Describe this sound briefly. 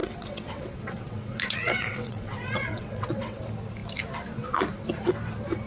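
Close-up chewing and biting of crunchy food: irregular crisp crunches and mouth sounds.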